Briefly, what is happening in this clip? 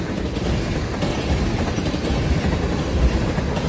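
Freight train cars rolling steadily past at close range: a continuous rumble of steel wheels on the rails with clickety-clack over the rail joints.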